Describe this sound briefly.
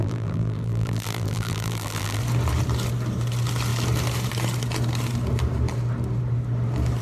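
Tissue paper wrapping and sealed plastic ingredient bags crinkling and rustling in irregular bursts as they are handled and unpacked, over a steady low hum.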